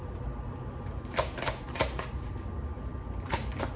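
A tarot deck being shuffled by hand: a few short card clicks and snaps, a cluster from about one and a half seconds in and another near the end, over a faint steady hum.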